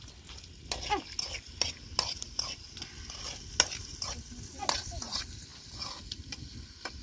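Food frying in a pan with a steady sizzle, while a utensil stirs it and taps and scrapes against the pan many times.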